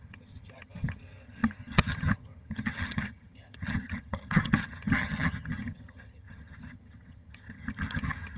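Sculling boat on choppy water: irregular knocks and splashes from the hull and oars, with indistinct voices of the crew. It starts suddenly just after the start.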